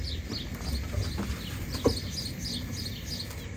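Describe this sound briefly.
American Show Racer pigeons cooing now and then, with a few sharp wing flaps.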